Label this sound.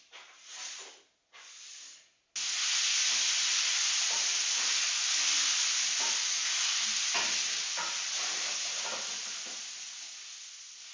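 hiss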